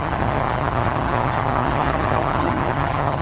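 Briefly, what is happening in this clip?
Jet airliner engines running close by.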